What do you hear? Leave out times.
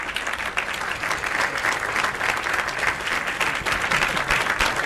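Audience applauding steadily in an auditorium, with people on stage clapping along. The applause starts abruptly.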